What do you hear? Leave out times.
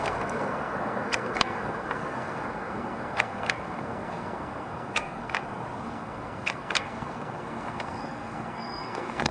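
Road traffic from a passing car, a steady rush that slowly fades away.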